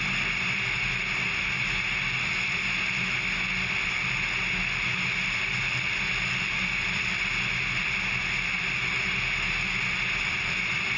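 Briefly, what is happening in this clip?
Cessna 182's six-cylinder piston engine and propeller droning steadily in cruise flight.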